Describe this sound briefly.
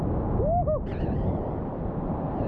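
Whitewater rapids rushing loudly around a kayak running a steep granite drop, with water splashing over the camera.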